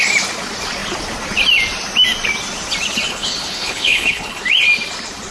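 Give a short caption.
Birds chirping.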